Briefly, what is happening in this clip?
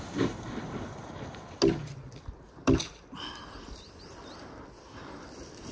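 An axe chopping into wood.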